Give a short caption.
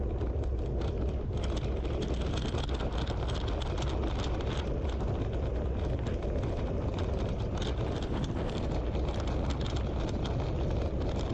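Wheeled dryland rig pulled by a dog team, rolling steadily with a continuous rumble and light rattling, and wind buffeting the microphone.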